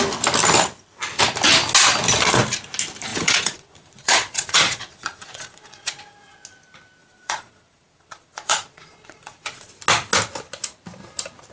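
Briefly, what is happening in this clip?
Clicks, taps and metallic clatter from handling a PC power supply's steel case and tools on a workbench.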